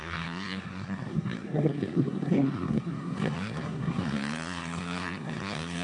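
Motocross dirt bike engines revving high as the bikes lap the track, the buzz coming and going with the throttle; a rougher, louder stretch about one and a half seconds in.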